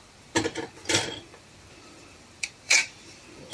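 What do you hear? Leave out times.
Scattered light clicks and taps of small craft supplies being handled at a cutting mat.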